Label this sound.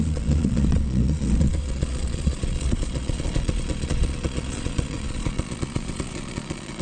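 dirt bike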